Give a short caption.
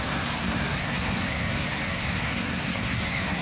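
Kaveri River floodwater pouring over the long, low weir of Balmuri Falls and churning down its face, a steady rushing noise that never lets up. The river is in high flow from water released out of the KRS dam upstream.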